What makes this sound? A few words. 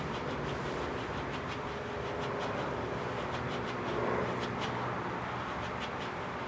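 smoke grenade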